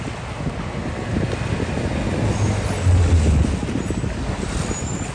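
Outdoor street rumble of road traffic, mixed with wind buffeting the microphone; a louder low hum swells about two and a half to three and a half seconds in, like a vehicle passing.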